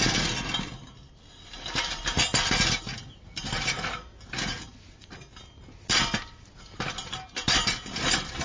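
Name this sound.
metal clinking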